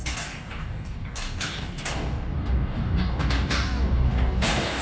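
Steel shipping-crate frame being handled and lifted apart, with irregular short clanks, scrapes and rustles.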